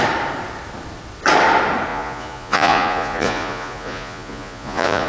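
Badminton rackets hitting a shuttlecock back and forth in a rally: four sharp hits about one and a half seconds apart, plus a fainter one in the middle, each echoing in a large sports hall.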